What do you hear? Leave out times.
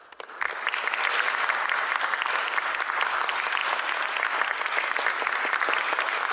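Audience applause.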